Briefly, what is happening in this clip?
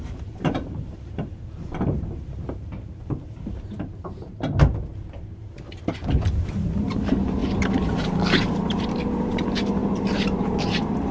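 Running sound heard inside a JR Kyushu 103-series electric train car: the motor hum falls in pitch as the train slows, with a string of clicks and knocks from the running gear.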